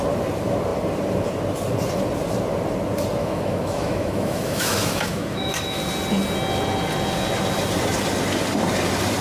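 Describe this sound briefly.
IGV hydraulic elevator running with the car in motion: a steady mechanical hum.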